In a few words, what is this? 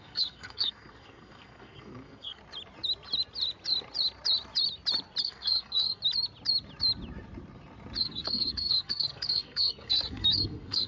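duckling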